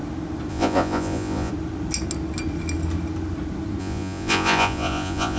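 Small steel parts from a Harley-Davidson four-speed transmission's shift fork assembly being handled and set down on a steel workbench: a few light metallic clicks, one sharp clink with a brief ring about one and a half seconds in, and a cluster of clinks and taps about four seconds in. A faint steady hum sits underneath.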